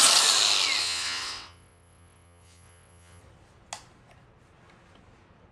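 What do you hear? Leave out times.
Angle grinder with an abrasive disc grinding the edge of a red metal colander rim in four bursts.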